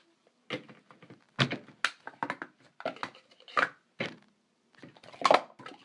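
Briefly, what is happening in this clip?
Hard plastic speed-stacking cups clacking rapidly as they are stacked up and brought down.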